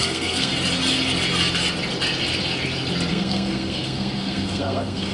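Steady roar and hiss of a commercial kitchen's gas burner heating a stockpot of oil, over a low hum.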